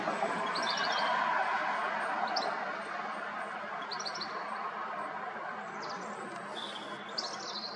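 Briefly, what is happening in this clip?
European goldfinch calling.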